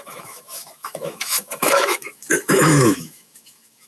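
A man coughing and clearing his throat, with the loudest, throatiest burst about three seconds in, over light rubbing of cards being handled.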